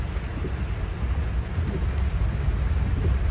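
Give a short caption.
Heavy rain drumming on a car's roof and windshield, heard from inside the cabin as a steady, dense patter over a deep rumble.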